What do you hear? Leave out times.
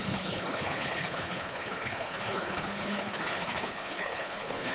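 Model electric train running on the layout's track: a steady whir of the small motor and wheels running over the rails, with faint steady whining tones.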